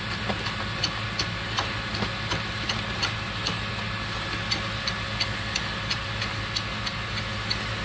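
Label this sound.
bolt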